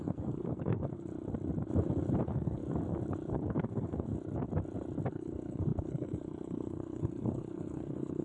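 Motorcycle engine running steadily while riding a rough dirt road, with wind rumble and frequent knocks from bumps on the microphone.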